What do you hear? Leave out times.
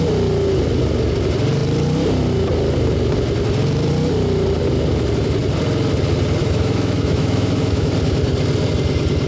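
Harley-Davidson 750 cc high-compression overhead-valve V-twin hill-climb racer running through four open exhaust pipes, the revs rising and falling repeatedly as the throttle is blipped.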